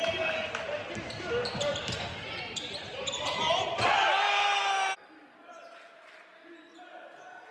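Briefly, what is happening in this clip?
Live basketball game sound in a gymnasium: a ball dribbling on the hardwood amid crowd voices and shouts.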